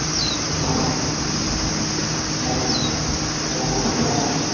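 Outdoor ambience: a steady low rumble and hum under a steady high hiss, with a short falling bird chirp twice, about three seconds apart.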